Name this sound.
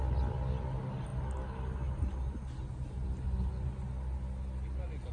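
vehicle engine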